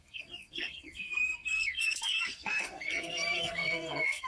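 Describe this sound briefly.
Chickens calling.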